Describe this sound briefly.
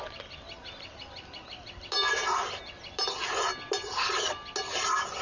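Metal spatula stirring and scraping in a metal wok of simmering drumstick and potato curry after mustard paste is added, in repeated short scrapes that come in clusters.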